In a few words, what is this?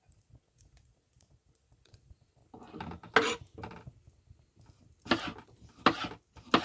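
knife chopping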